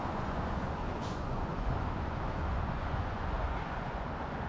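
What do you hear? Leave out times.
Steady road traffic on a busy multi-lane city street, a continuous noise of cars passing.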